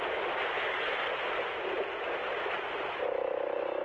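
Steady hiss of static-like noise that cuts in abruptly; a humming tone joins it about three seconds in.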